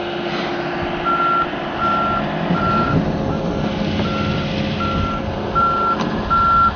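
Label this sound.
excavator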